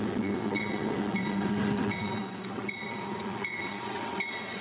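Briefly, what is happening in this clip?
Freight train led by Union Pacific diesel locomotives passing close by.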